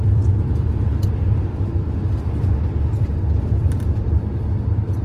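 Steady low rumble of a moving vehicle, engine and road noise, with a few faint ticks.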